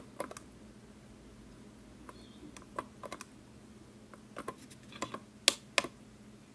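Irregular small clicks from the combination dial of a 3D-printed password locker being turned by hand, in short clusters, with two louder clicks near the end.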